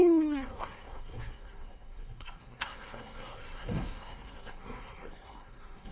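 Water trickling and sloshing around a kayak paddled with a single-bladed canoe paddle, with a few light knocks. It opens on the end of a loud, long pitched tone that slides down and stops within the first second.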